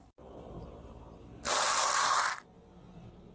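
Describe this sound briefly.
Car tyres crushing small plastic objects on asphalt, in several short cuts: crunching and cracking plastic.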